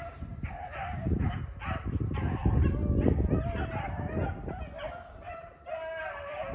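A pack of beagles baying and yelping on a rabbit's trail, several dogs' voices overlapping, as the chase comes toward the listener.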